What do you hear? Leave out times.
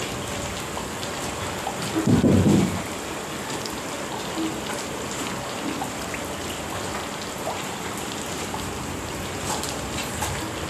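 Steady rain falling on garden plants and paving, with scattered drops ticking.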